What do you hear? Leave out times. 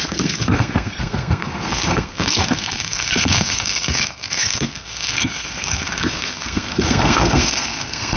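Plastic shrink-wrap being cut and torn off a cardboard box, crinkling and crackling in irregular bursts with a few sharper rips.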